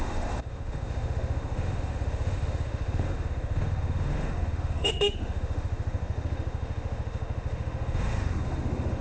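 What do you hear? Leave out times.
KTM Duke 390's single-cylinder engine running under way while the bike is ridden.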